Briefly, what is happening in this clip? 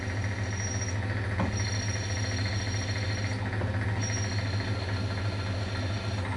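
A few clicks.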